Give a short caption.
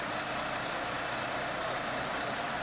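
Fire-service machinery running steadily at the fire scene.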